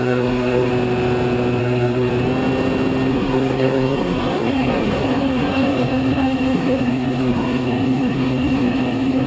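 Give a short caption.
Radio-controlled scale Tiger Moth model's motor and propeller running steadily in flight, heard from on board as a hum over rushing air.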